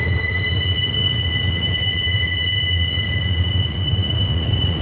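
Double-stack intermodal well cars rolling slowly through a sharp curve, their wheels squealing against the rails in a steady high, multi-pitched whine over a low rumble from the wheels and cars.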